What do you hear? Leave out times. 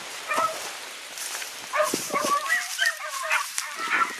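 A pack of rabbit hounds baying while running a rabbit's trail, several voices calling over one another in rising and falling cries.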